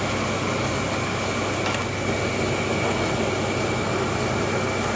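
Steady machine noise: a constant low hum with a thin high whine and an even hiss, with a faint click about one and a half seconds in.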